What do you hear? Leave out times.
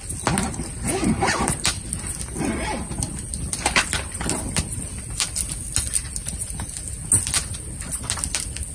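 Firewood burning in a portable fire grate, crackling with irregular sharp pops, a few much louder than the rest.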